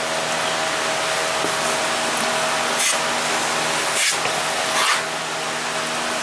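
Three short scrapes of a plastic spreader drawing Bondo body filler across a car's metal quarter panel, about midway, over a steady mechanical hum.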